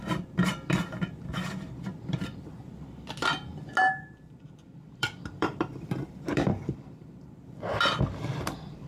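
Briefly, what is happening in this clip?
Irregular clinks, knocks and scrapes of kitchen containers being handled: glass canister jars with plastic lids and a plastic measuring cup, while flour is scooped out.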